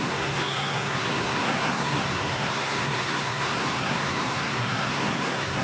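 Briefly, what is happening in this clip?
Steady road traffic on a busy city street: vehicle engines running and tyres on the road, blended into an even roar with no single sudden event.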